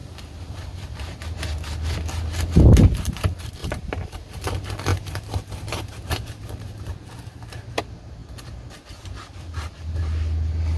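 Knife sawing through a crusty sourdough loaf on a plastic cutting board, the crust crackling and crunching in many quick strokes. One heavy thump about two and a half seconds in is the loudest sound.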